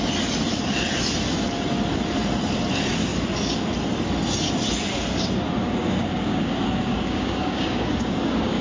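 Steady, loud rumbling background noise of a large hall, with a faint steady hum running through it.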